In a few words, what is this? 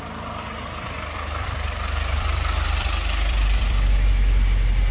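vehicle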